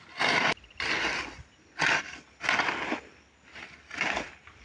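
A hoe blade chopping and scraping through soil and weeds, about one stroke a second, five or six strokes in all.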